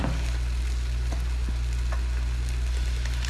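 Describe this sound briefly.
Pancake batter sizzling faintly on a hot griddle as scoops of batter are dropped on, over a steady low hum. A few light clicks of the metal ice cream scoop.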